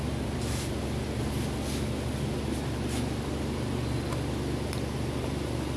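Steady low machine hum with a hiss over it, running evenly, with a few faint light ticks from handling the woofer's cone and voice coil.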